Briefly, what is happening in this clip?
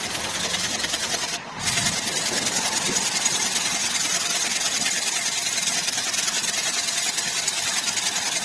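Hand-sanding rust off a steel hatchet head with a wooden sanding block: fast back-and-forth rasping strokes of abrasive on metal, stopping briefly several times.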